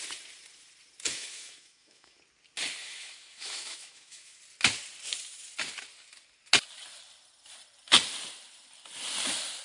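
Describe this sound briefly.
A blade slashing through tall grass and brush while clearing undergrowth.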